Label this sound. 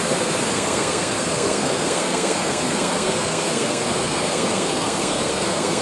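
river rapids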